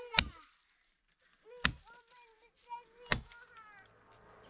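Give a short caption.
Axe chopping firewood.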